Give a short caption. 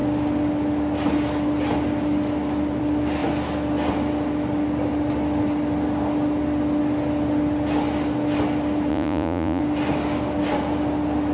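Steady mechanical hum from a passenger train at the platform, one low tone held without change, with scattered light clicks and knocks.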